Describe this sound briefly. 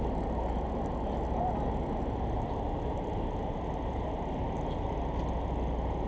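Steady low engine rumble from a fishing charter boat's engine running, with a few brief clicks.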